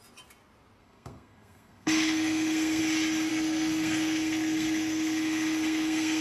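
Sandblasting gun in a blast cabinet blasting the rust off a steel lock plate: a loud, steady hiss of compressed air and abrasive with a steady hum underneath, starting abruptly about two seconds in and cutting off just before the end. A light knock of the lock plate being handled comes about a second in.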